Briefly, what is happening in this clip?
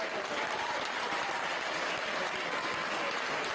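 Stadium crowd applauding steadily, dense clapping with a few voices calling out over it.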